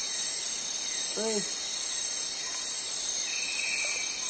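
Night-time chorus of crickets and other insects trilling steadily, with a high buzz pulsing about once a second. A single short rising-and-falling call cuts in about a second in.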